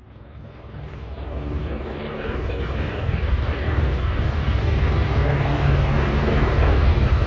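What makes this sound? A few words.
waterfall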